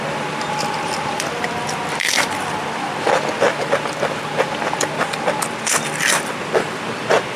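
A person eating crunchy food up close to the microphone: one loud crunching bite about two seconds in, then a string of short crunching, smacking chews.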